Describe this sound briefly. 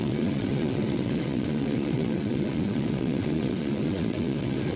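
Jet airliner heard from inside the passenger cabin: loud, steady engine and airflow noise.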